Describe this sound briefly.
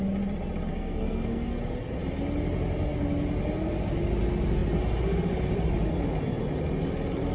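Alexander Dennis Enviro 200MMC single-deck bus heard from inside the saloon.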